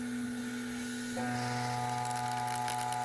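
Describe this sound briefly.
Sandvik CoroMill Plura HFSM solid-carbide end mill side-milling a metal block in a CNC machining center: a steady pitched cutting whine.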